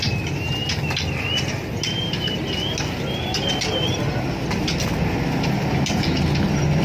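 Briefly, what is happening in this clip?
Caged white-rumped shamas (murai batu) giving short chirping calls, with frequent sharp clicks and wing flutters from birds moving in their cages, over a steady low background hum.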